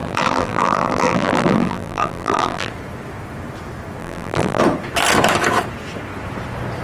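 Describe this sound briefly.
Rummaging through a wooden drawer.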